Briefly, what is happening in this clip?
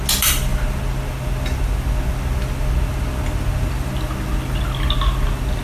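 Two sharp clicks as a can of Red Bull is taken from a basin of glass bottles.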